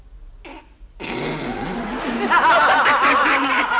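A woman bursting out laughing about a second in, the laughter growing louder and breaking into rapid peals.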